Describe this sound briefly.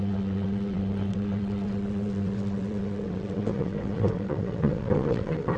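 Samsung WW75TA046TE front-loading washing machine mid-wash: a steady low hum runs throughout.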